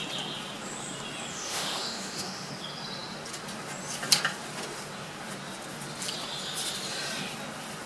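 Small birds chirping in short twittering phrases that rise and fall in pitch, over a steady low background hum. A single sharp click of hand work on the metal valve chest comes about halfway through.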